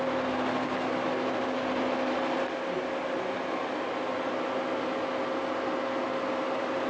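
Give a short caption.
CNC drilling machine running, its spindle drilling into a large metal plate.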